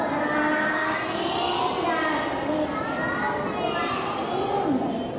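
A class of young children singing together in unison, their voices holding and gliding between notes.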